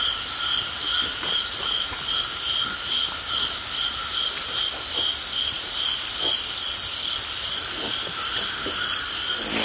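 Insects chirping: a steady high buzz with a regular chirp about three times a second. A crow caws near the end.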